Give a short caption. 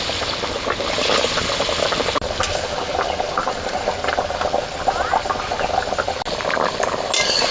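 Fish curry gravy bubbling at a boil in a kadai over a wood fire.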